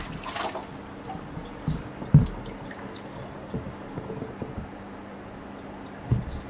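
Aquarium fish net pulled out of the tank water with a splash about half a second in, then water dripping and trickling from the mesh net holding a flowerhorn cichlid. A dull thump comes about two and a half seconds in and a softer one near the end, over a steady low hum.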